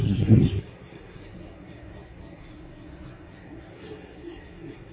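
Bird chirping in an even, rapid series, about five chirps a second, with a dove cooing a short run of low notes about four seconds in. A brief loud rumbling noise comes right at the start.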